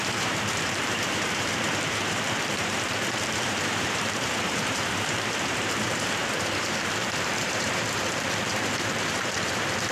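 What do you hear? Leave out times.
Steady rain falling on leaves and wet paving, an even, unbroken hiss of drops.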